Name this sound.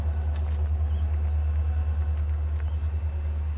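diesel locomotive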